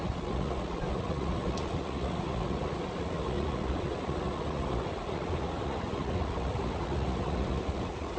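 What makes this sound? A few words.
traffic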